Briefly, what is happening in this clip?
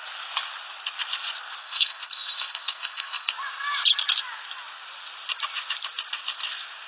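Small birds, a great tit among them, pecking seed on a window-ledge feeder.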